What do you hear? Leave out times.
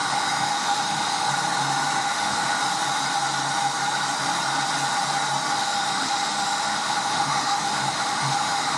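SECR H class tank locomotive No. 263 standing in steam, blowing off with a steady hiss that carries a thin whistling tone.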